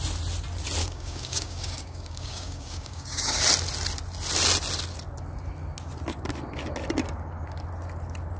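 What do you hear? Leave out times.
Crunching and rustling of dry leaves and twigs as the small wood-burning camp stove is tended, with scattered snaps from the burning sticks.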